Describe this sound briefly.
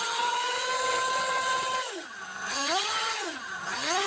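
Small two-stroke nitro engine of a radio-controlled car running at high revs on a stand with its wheels spinning free, its note climbing slowly.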